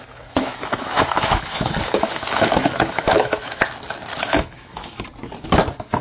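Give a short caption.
Foil trading-card pack wrappers being torn open and crinkled by hand, in irregular bursts of rustling with a few sharper crackles late on.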